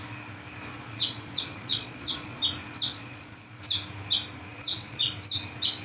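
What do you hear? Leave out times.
Brown-throated sunbird (kolibri kelapa, wiceh) singing.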